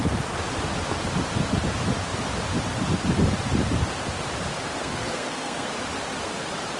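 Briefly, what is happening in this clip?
Mountain waterfall cascading over rocks: a steady, even rush of water.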